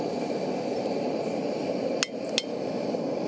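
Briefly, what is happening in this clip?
Hand hammer striking a pointed punch held on a red-hot steel bar on an anvil: sharp metallic taps in irregular groups of one to four, each ringing briefly. A steady rushing noise runs underneath.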